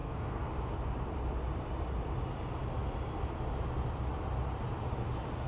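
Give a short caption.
Steady low rumbling background noise with no distinct events, heaviest in the low end.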